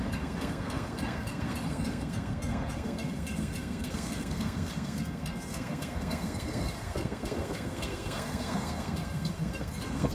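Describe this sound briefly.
Freight train cars rolling steadily through a level crossing: a continuous rumble of wheels on rail. A fast, even ringing from the crossing's warning bell runs over it.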